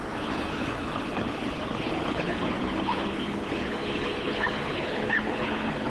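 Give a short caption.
Steady distant engine hum over outdoor background noise.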